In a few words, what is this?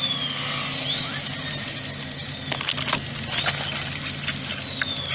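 siren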